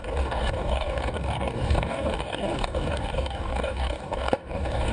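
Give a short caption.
Handlebar-camera ride noise from a Yeti ASR5 mountain bike descending a rough dirt trail.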